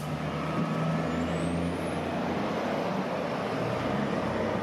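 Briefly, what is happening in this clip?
A semi-truck's diesel engine running as it pulls a loaded tanker through a turn.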